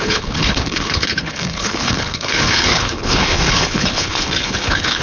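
Thin plastic bag crinkling and rustling in the hands as it is handled, an irregular run of crackles.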